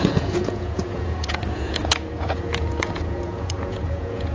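Handling noise of the camera being gripped and covered by a hand: scattered small clicks and rubs of fingers on it, over a faint steady hum.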